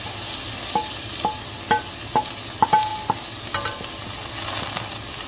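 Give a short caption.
Onions sizzling in a stainless steel frying pan while a wooden spatula stirs and scrapes, tapping and briefly ringing the pan.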